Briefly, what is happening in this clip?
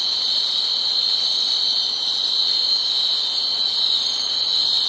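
Crickets chirping at night in a dense, steady chorus: a continuous high-pitched trill with no pauses.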